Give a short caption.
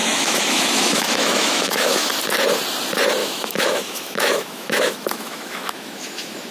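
Footsteps on wooden deck boards.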